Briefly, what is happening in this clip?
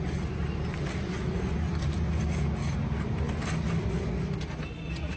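A flat metal file rasping in short strokes along the edges of a stack of lead-acid battery plates, over a steady low rumble.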